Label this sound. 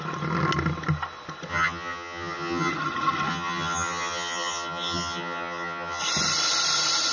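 scuba bubbles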